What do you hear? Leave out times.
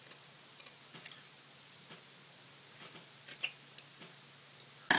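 Scissors snipping through hair ends, soft scattered clicks of the blades closing.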